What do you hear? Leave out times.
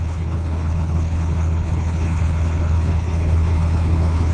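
Light propeller airplane's engine and propeller droning steadily, heard inside the cabin.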